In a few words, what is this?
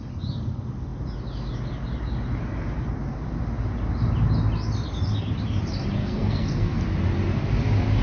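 birds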